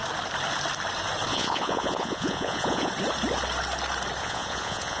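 Steady running water at a hot spring, with a few short gurgles and splashes near the middle.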